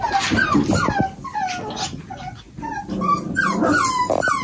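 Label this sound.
puppy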